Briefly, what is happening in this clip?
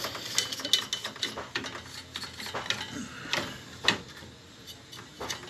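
Irregular clicks, taps and light rattles of a CRT television's circuit board and wiring being handled and shifted about.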